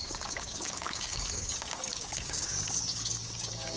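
Irregular splashing and sloshing in shallow, duckweed-covered pond water, a run of short wet clicks and splashes.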